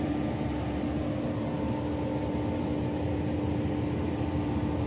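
Mobile crane's diesel engine running at a steady speed with a constant hum while it holds a concrete bridge girder on its hook.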